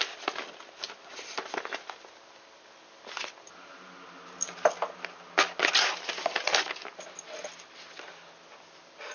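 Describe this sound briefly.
Plastic wrapping crinkling and rustling in irregular bursts as a cat paws and noses at a plastic-wrapped water fountain in its cardboard box.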